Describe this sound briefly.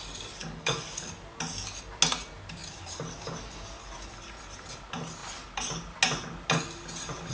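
A spoon stirring sugar in a stainless steel skillet while it dissolves, scraping and clinking against the pan at irregular moments.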